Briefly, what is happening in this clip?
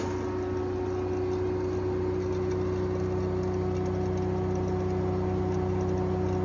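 Antique sawmill's machinery running with a steady engine drone and hum.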